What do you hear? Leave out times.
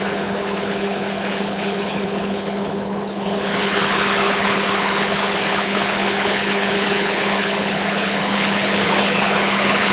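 Ribeye steak sizzling in oil in a frying pan, over the steady hum of a kitchen range fan.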